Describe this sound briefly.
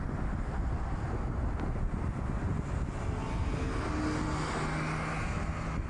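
A Scania semi-truck hauling a shipping container drives past on a highway.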